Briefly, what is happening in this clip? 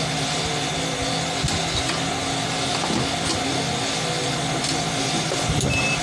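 Multimeter probes being handled and tapped against an inverter's output terminals in a check for a shorted output.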